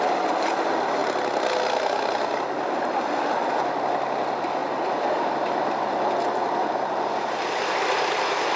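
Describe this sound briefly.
BMP-1 tracked infantry fighting vehicle's diesel engine running under load, with the tracks running, as it drives through mud. The noise is steady throughout.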